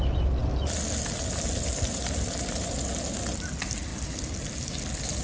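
Whole blackened bluegill frying in hot oil in a nonstick skillet, a steady sizzle. The sizzle comes in loud about half a second in, over a low rumble.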